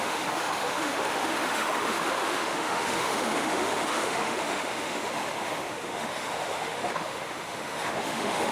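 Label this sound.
waves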